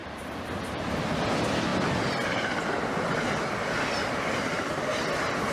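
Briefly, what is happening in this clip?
An Amtrak train of stainless-steel Amfleet coaches passes close by at speed: a loud rush of wheels and air with rail clatter.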